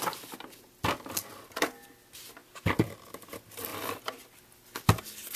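Cardstock and paper being handled and slid across a scrapbook layout as a photo mat is positioned to be stuck down: quiet rustling and sliding of card, with three sharp clicks or taps spread through it.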